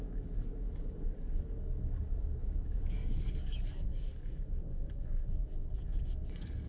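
Low road rumble inside a vehicle's cabin while driving on a gravel road, with scattered light ticks and rattles. Near the end a brighter hiss swells as an oncoming pickup passes close by.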